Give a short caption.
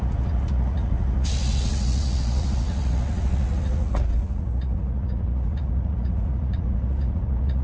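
Semi truck's diesel engine running steadily at low speed, heard from inside the cab.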